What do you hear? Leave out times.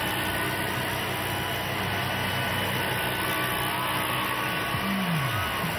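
Steady loud rushing blast of a hand-held streamer cannon shooting a continuous stream of ribbon streamers, over a low, even engine drone.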